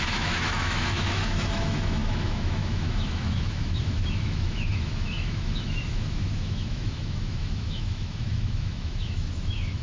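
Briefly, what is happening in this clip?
Storm-day outdoor sound over a steady low rumble.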